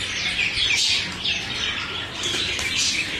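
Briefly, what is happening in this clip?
A flock of Khaki Campbell ducklings peeping nonstop, many high chirps overlapping, with a few sharp clicks.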